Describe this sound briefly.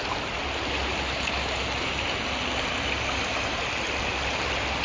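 A shallow river running over gravel riffles: a steady rush of flowing water.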